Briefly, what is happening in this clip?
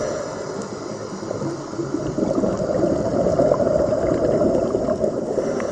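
Underwater ambience.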